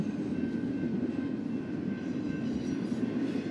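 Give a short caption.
BNSF double-stack intermodal freight train rolling past, a steady loud rumble of wheels on the rails with a faint thin high tone above it.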